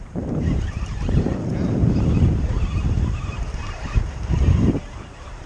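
Wind buffeting the microphone on open water, a low rough rumble that rises about half a second in and dies down about five seconds in. It is a sign of the wind picking up.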